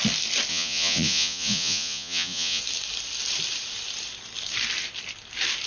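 Clear plastic bag around a cardboard box crinkling and rustling as the box is turned and handled, with a few soft bumps along the way.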